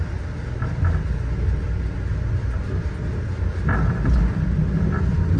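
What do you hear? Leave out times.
Amtrak passenger train pulling out of a station, heard from inside the coach.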